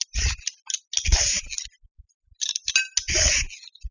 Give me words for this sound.
Sound effects > Objects / House appliances
carrot-peeling-slow-medium-fast
Carrot being peeled at three different speeds - slow, medium and fast. Recorded with Zoom H6 and SGH-6 Shotgun mic capsule.
carrot, kitchen, peeling, peeler